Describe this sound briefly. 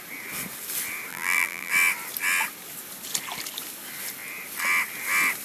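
An animal calling over and over.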